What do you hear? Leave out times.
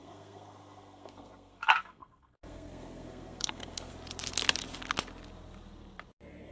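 A car tyre rolling over and crushing a run of objects in short separate takes.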